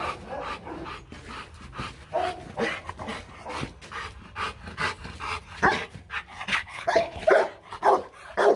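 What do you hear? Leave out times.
Rottweiler barking in repeated bursts, with panting between the bursts.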